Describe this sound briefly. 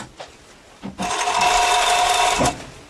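Industrial overlock machine running in three bursts as it stitches a gathered seam.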